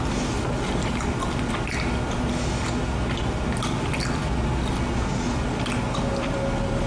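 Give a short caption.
A person eating quietly: soft chewing, with a few light clicks of chopsticks against the dishes.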